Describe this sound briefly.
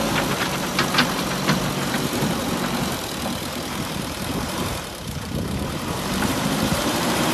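JCB 3DX Super backhoe loader's diesel engine running, revving up and settling back several times under load as the front bucket pushes sand, with a few sharp knocks.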